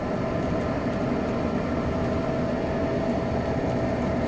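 A steady, even low hum with one faint constant whine running through it: the sound of a fan or appliance running.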